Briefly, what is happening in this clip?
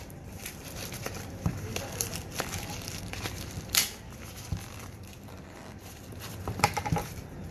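Plastic shrink-wrap being crinkled and torn off a cardboard box by hand, in irregular sharp crackles with a few louder snaps.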